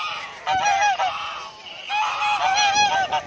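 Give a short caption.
Canada geese honking in several bouts of quick, repeated calls, with short pauses between the bouts.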